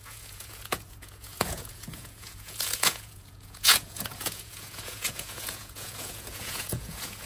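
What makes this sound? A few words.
bubble wrap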